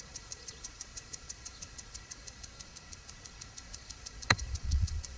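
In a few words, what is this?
golf club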